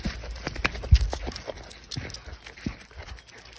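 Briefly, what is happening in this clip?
Footsteps crunching irregularly on a dirt path strewn with dry leaves and twigs, with a few dull thumps.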